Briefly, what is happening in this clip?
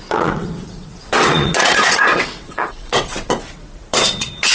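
Kindling being split on a wooden chopping block: a string of sharp chopping strikes and the crack of splitting wood, some strikes in quick succession.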